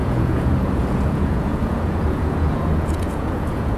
Nae-dong, Gimhae-si, Gyeongsangnam-do, 韓国 - in the Park
in the Park, Traffic Sound, Birds singing
Zoom H2n MS+XY